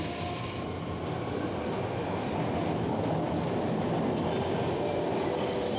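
SBS Transit C751C metro train heard from inside the carriage while running: a steady rumble of wheels on rail and traction noise, getting somewhat louder in the second half.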